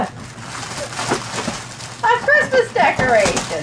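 Gift wrapping paper crinkling and tearing as a boxed present is unwrapped, with a person's voice breaking in from about two seconds in, louder than the paper.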